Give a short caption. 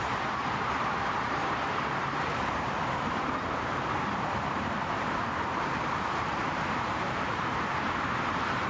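Steady, unbroken roar of jet aircraft and traffic around the airfield, with no clear rise or fall in level.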